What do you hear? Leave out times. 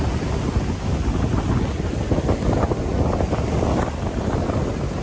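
Strong typhoon-driven wind buffeting the microphone in uneven gusts, with rough lake waves breaking and splashing on a rocky shore.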